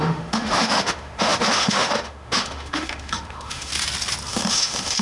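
Broken aircrete blocks knocking and scraping as they are dropped and pressed into a metal bucket, with a gritty crackle of crumbling aircrete under the hands. The knocks come irregularly, several a second at times.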